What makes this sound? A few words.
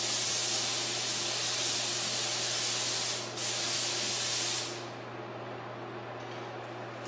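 spray gun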